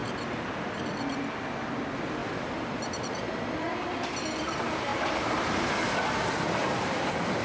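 A train running on rails, a steady noise of wheels on track that grows a little louder about five seconds in.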